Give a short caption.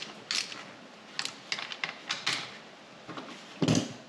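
Small ratchet wrench clicking in short, irregular strokes as it tightens the clamp that holds a brake line in a flaring tool.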